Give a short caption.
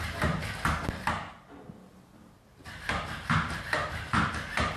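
NAO humanoid robot walking on a desktop.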